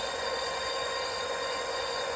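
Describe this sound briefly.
A 48V 1000W brushless gearless front hub motor spinning an unloaded 24-inch wheel, giving a steady electric whine with several pitches at once.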